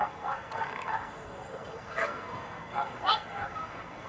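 German shepherd giving short barks and yips: four in quick succession in the first second, then a few more about two and three seconds in, the last of them the loudest.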